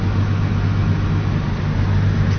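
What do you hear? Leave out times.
A car driving: a steady low engine drone with road noise.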